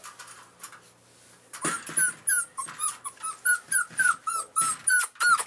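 Five-week-old Standard Poodle puppy whimpering in quick, high-pitched cries, several a second. The cries thin out briefly about a second in, then carry on steadily.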